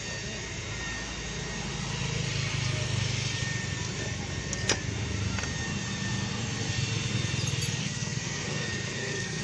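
Low engine rumble that swells a couple of seconds in and eases toward the end, with a single sharp click about halfway through.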